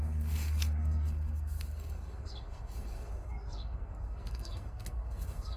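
A bird calling in short, high, falling chirps, several times from about two seconds in. Under it is a low rumble that fades out about one and a half seconds in, and there are scattered small clicks.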